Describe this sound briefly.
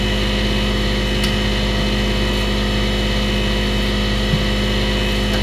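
Dishwasher running with a steady hum, with a few faint taps as a knife cuts through potatoes.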